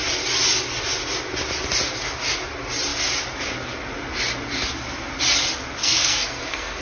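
Paper towel rubbing over wet shower floor tile in a series of short, irregular wiping strokes, over the steady low hum of a bathroom exhaust fan.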